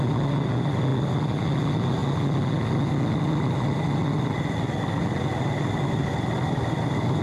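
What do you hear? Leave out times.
High-velocity diesel burner with a compressed-air nozzle firing steadily into a small foundry: a continuous loud roar of the flame, with a thin steady whistle above it.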